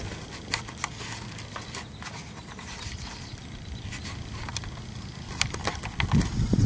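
Kayak on a pond: scattered light clicks and knocks, with a louder low rustling, splashing run of noise from about five and a half seconds in.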